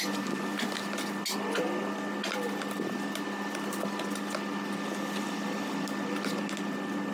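A shouted voice cuts off right at the start, then light clicks and taps from an Apple Pencil and an iPad Pro in its case being handled, the sharpest about a second in. A steady low hum runs underneath.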